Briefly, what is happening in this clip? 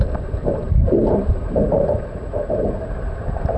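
Water heard from a microphone held underwater: muffled sloshing and gurgling.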